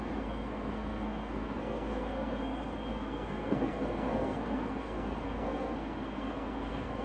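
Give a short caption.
JR 209 series 0-type electric train motor car running at speed, heard from inside the car.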